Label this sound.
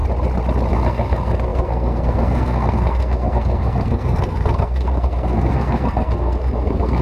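boat engine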